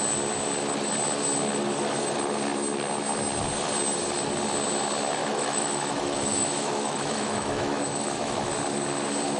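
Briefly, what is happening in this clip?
Helicopter running on the ground, its turbine engine and turning rotors making a steady, unchanging drone with a constant high-pitched turbine whine.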